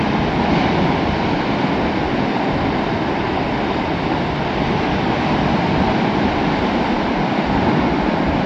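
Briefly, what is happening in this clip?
Sea waves washing and breaking on the shore in a steady rush.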